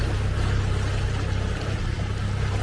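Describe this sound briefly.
Small outboard motor pushing a dinghy along at a steady speed, a constant low drone with water rushing past the hull.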